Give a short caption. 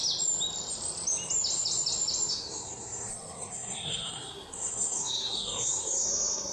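Green bee-eaters calling: short, high, rapidly trilled notes repeated in busy clusters, with a few downward-sliding chirps.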